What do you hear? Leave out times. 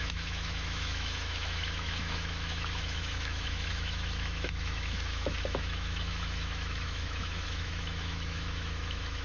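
Wood fire burning in a brick hearth under a frying pan and kettle, with scattered small crackles.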